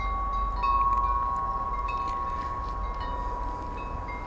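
Metal wind chimes ringing, several clear tones struck one after another. One stronger tone comes in about a second in and rings on for several seconds.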